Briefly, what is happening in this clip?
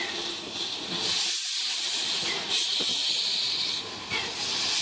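Two steam locomotives, a small tank engine beside a class 52, hissing steam as they move slowly side by side.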